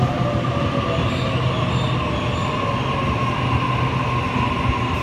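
Double-deck electric passenger train moving along the platform. Its steady rumble carries a whine that falls slightly in pitch as it slows, with faint high wheel squeals in the first few seconds.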